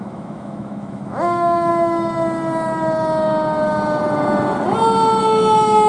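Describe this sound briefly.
Fire engine siren sounding as a ladder engine pulls out on a call.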